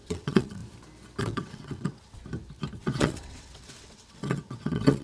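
Metallic clinks and knocks of a steel spare wheel being worked onto the hub studs of a jacked-up car, coming in several short clusters.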